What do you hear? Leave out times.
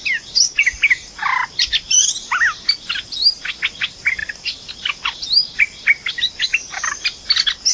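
Stripe-throated bulbul singing a long, fast run of short, varied chirping and whistled notes.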